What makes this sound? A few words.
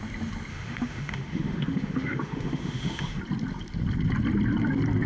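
scuba bubbles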